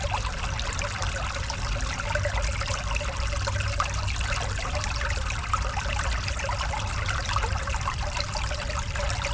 The Ry de Beaurieux is a small stream flowing behind the houses. Access to this river is difficult.